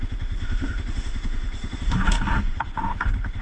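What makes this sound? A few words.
motorcycle engine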